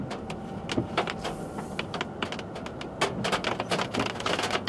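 Raindrops striking the windshield and roof of a moving car as separate sharp ticks, growing heavier about three seconds in, over the car's steady road noise.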